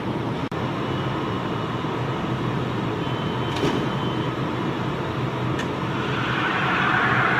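A SkyTrain approaching, its rush of wheel and track noise swelling over the last few seconds. Near the end the wheels begin to squeal in two high steady tones.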